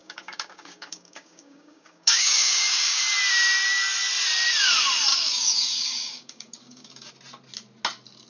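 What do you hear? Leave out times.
A circular saw runs briefly, cutting a pine strip, and winds down.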